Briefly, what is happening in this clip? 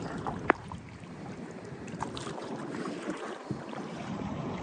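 Canoe being paddled on a calm river: water rippling and trickling around the paddle and hull.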